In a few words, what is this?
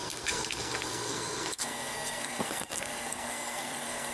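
background noise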